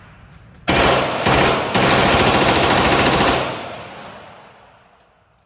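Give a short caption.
H&K MP5K submachine gun firing 9mm on full auto, with shots echoing in an indoor range.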